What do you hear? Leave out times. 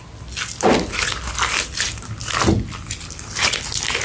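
Hands squeezing, folding and stretching slime mixed with small foam beads. It gives a dense run of wet crackles, pops and sticky tearing sounds.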